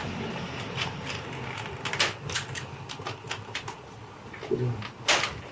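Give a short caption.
Irregular sharp clicks and clatter of hard plastic parts as a hand screwdriver works on the screws of a wall air conditioner's plastic louver-vane assembly and the vanes are handled.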